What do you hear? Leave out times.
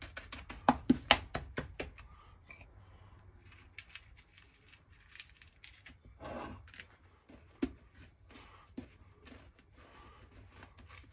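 Metal spoon pressing graham cracker crumbs into a disposable aluminium foil pie pan. A few loud crinkles of the foil come first.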